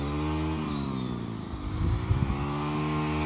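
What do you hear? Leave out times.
Small gas engine of a handheld cutting tool revving up and easing off over and over as it cuts through thick, tall weed stalks.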